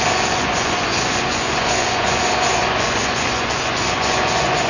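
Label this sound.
spray can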